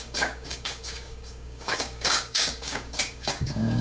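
Tarot deck being shuffled by hand: a run of short card flicks and riffles.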